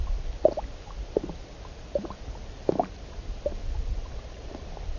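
Small lake ripples lapping against a camera held at the water's surface: a scatter of soft, irregular gurgles and plops over a low rumble.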